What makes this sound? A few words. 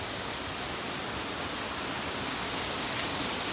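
waterfall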